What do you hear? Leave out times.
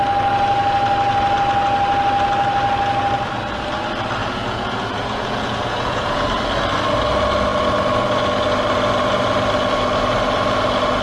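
Bridgeport variable-speed milling head running in back gear with a steady gear whine.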